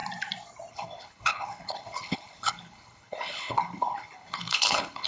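Close-up chewing and crunching of crispy fried macaroni chicharon, a scatter of crackles with a louder cluster about five seconds in.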